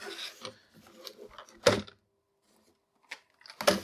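18650 lithium-ion cells clattering against each other in plastic tubs as they are handled and the tubs are shifted about. The sound comes in irregular bursts of clicks, with a sharp knock about two seconds in and a busier rattle near the end.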